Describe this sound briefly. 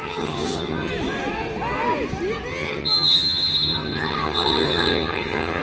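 Footballers shouting and calling to each other on the pitch.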